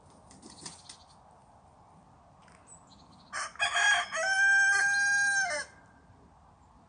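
Rooster crowing once, about three seconds in: a few short broken opening notes, then one long held final note that drops away at the end.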